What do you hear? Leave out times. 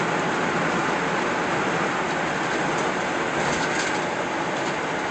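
Steady road and tyre noise from a car cruising on a freeway, heard from inside the cabin.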